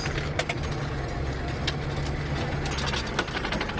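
Engine of an armoured military vehicle running steadily as it drives, heard from inside the cabin, with loose metal gear inside giving occasional clicks and rattles.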